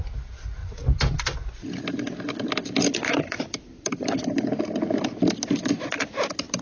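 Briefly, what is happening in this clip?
A screwdriver makes small irregular clicks, taps and scrapes as it backs out the mounting screws of a car radio in the dashboard.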